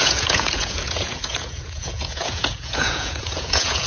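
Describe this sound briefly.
Dry grass stems and dead leaves crackling and rustling close up as a hand pushes through the leaf litter, with irregular sharper snaps.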